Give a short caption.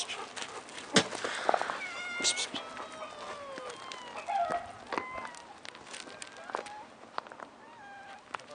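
Domestic cats meowing a few times.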